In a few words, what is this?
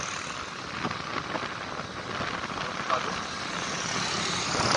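motorcycle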